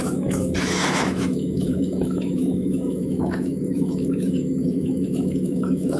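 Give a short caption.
A Labrador eating cooked rice from a steel bowl: faint scattered clicks and smacks of chewing and of the muzzle working in the bowl.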